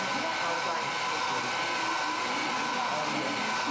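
Hair dryer running steadily: a loud, even rush of air with a steady whine on top.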